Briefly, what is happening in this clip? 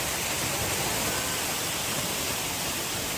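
Steady rush of running water in a polar bear pool, an even hiss that does not change.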